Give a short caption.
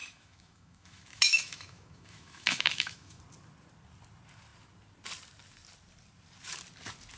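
Dry leaves and twigs crunching and rustling in several short bursts as hands dig through leaf litter on stony ground.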